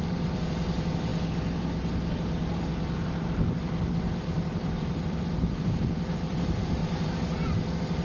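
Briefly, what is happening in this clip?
A water bus's engine running with a steady, even drone while the boat is under way, heard from on board.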